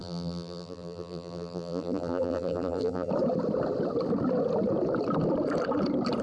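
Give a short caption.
Scuba diver breathing through a regulator underwater.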